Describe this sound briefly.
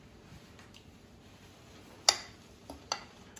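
Scattered clinks and knocks of kitchen handling: a metal fork on a ceramic bowl of raw chicken cutlets and a metal baking pan of cornflake crumbs being tipped and set down on the counter.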